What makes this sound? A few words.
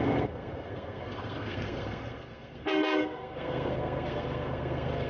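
locomotive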